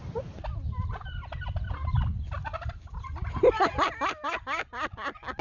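Turkey gobbling in two quick rattling runs, the second louder.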